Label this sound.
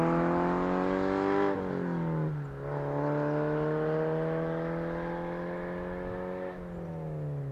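car engine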